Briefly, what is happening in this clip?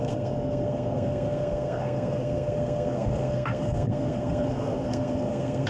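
Light knocks and taps of a wooden rolling pin and dough on a round wooden rolling board as paratha dough is rolled out, over a steady low hum of room tone.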